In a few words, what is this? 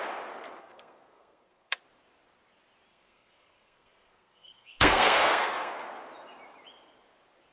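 rifle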